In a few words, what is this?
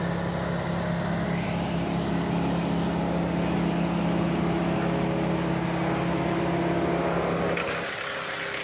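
chainsaw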